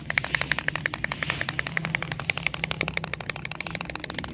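Wind-up toy chick walking: its clockwork and plastic feet make a rapid, even clicking, over a faint hum.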